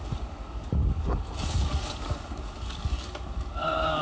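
Rummaging through boxed items and plastic: a couple of low thumps about a second in, a brief burst of plastic rustling, and light knocks and clicks of things being handled.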